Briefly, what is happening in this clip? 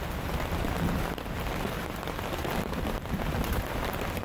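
Steady heavy rain falling on a camping tarp overhead.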